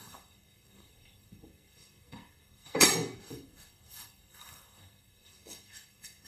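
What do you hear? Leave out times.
Knife and wooden chopping board knocking and scraping as chopped bitter leaf is gathered up by hand.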